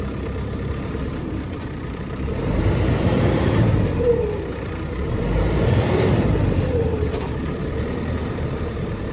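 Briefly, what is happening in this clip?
2017 JCB 3CX backhoe loader's diesel engine starting and settling into a steady run.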